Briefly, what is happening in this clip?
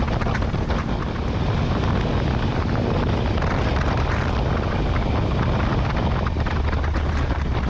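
Triumph Speed Triple's three-cylinder engine running at highway speed, largely buried under loud, steady wind rush on the bike-mounted camera's microphone.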